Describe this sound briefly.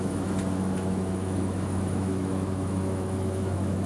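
Cabin noise of a Cessna 208B Grand Caravan in cruise: its single Pratt & Whitney PT6A turboprop engine and propeller drone steadily. A thin, high, steady whine sits above the drone.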